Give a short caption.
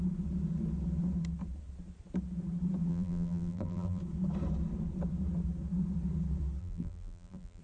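Jackson Bite FD kayak's pedal drive running as it is pedalled.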